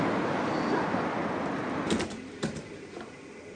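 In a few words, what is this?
keyboard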